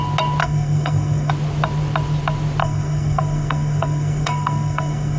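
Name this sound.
ticking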